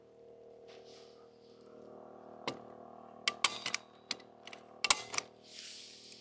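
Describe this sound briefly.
Staple gun firing into house wrap on wall framing: about a dozen sharp clicks at uneven intervals, several in quick runs.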